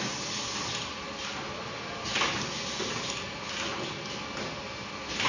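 Automatic perfume filling, crimping and collaring machine running: a steady mechanical hiss broken by short bursts of air, the two loudest about two seconds in and near the end.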